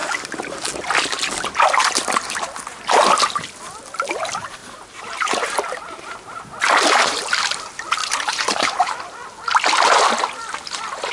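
Reservoir water splashing and sloshing around a swimmer, in irregular bursts every one to three seconds, the loudest about six and a half seconds in.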